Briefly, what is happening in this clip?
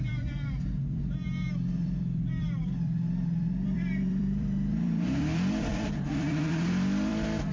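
A 1500-horsepower truck's engine revving hard, heard from inside the cabin.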